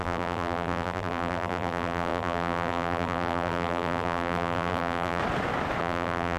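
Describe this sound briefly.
Heavy rain falling on an umbrella held over the microphone.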